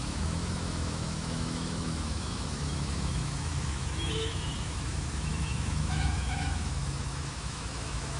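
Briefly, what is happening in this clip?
Steady hiss of a fountain's water spray, with street traffic rumbling underneath.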